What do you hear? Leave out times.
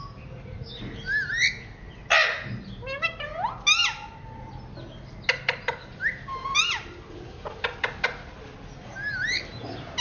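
Alexandrine parakeets calling.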